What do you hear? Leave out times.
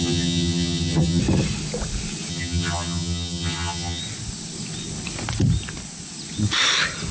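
Scattered knocks and thumps against a kayak's plastic hull and the rod as a small sunfish is reeled in and brought aboard.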